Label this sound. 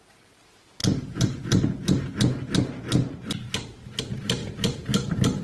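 hammer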